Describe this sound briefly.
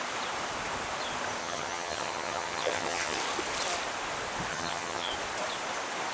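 Steady outdoor rushing noise like running water.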